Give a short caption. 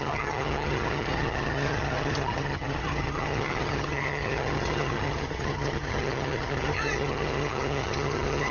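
Motor-vehicle engines running steadily, with a thin steady whine above the rumble, and voices shouting and calling over them throughout.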